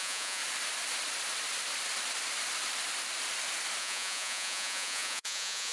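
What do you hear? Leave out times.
Waterfall: steady rushing of falling water.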